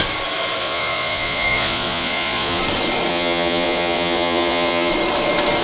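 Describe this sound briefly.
Handheld vacuum cleaner running steadily with a high-pitched motor whine as its nozzle is worked over a sink, with a few brief sharp taps along the way.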